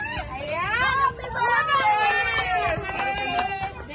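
Excited voices talking and exclaiming over one another, with no other sound standing out.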